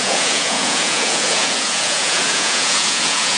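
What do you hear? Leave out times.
Pressure washer wand blasting a high-pressure water jet against a masonry wall: a steady hiss of spray that does not let up.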